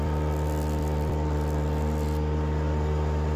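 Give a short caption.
Jointer running with its cutterhead spinning: a steady, even motor and cutterhead hum.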